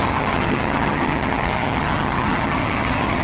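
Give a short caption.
Road traffic passing, a steady rush of tyre and engine noise.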